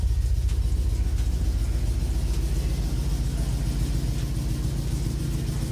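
The 1958 Chevrolet Apache pickup's engine running at its first start after restoration, loud and steady, with a rapid, even low pulse.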